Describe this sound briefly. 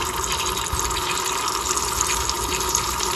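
Chicken breasts frying in oil in an Instant Pot's stainless inner pot on the sauté setting: a steady sizzle dotted with small crackles as the pot heats up and the meat begins to brown.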